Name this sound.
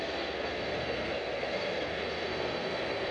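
airplane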